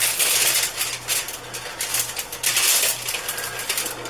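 Aluminium foil crinkling and crackling as hands peel it open and unfold it. It comes in rustling bursts, loudest about half a second in and again about three seconds in, and dies down toward the end.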